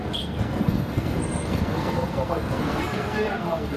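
Steady street traffic noise from passing cars and other vehicles, with voices talking underneath.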